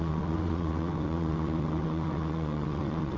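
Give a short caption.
Cessna 150's four-cylinder Continental O-200 engine and propeller, heard from the cockpit, running at low power while taxiing.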